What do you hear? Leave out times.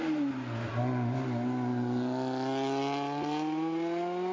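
Rally cars accelerating hard through a stage, each engine note climbing in pitch through the gears with short dips at the upshifts.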